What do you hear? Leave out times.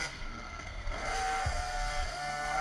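Two-stroke engine of a KTM SX 50 youth motocross bike revving hard, its pitch climbing in repeated sweeps as it accelerates and dropping as the throttle is shut.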